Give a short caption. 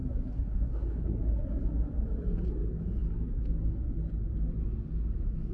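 Steady low vehicle rumble with a faint, slowly shifting engine drone over it.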